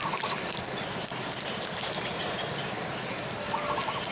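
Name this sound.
clay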